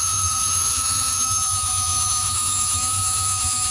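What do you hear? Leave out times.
Small open-frame electric motor of an HO scale steam locomotive mechanism running on a test, driving the wheels and freshly assembled, oiled valve gear.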